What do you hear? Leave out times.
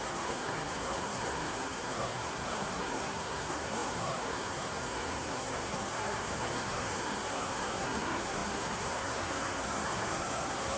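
Water rushing and falling through a narrow rock gorge: a steady, even rush that does not change.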